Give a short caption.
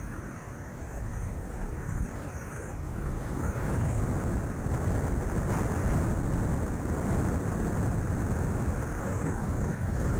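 Heavy, uneven wind rush from air blowing over the microphone of head-worn video glasses while cycling, mostly deep in tone.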